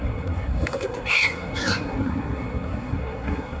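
Swooping Australian magpie squawking twice, harsh short calls about one and a half seconds in.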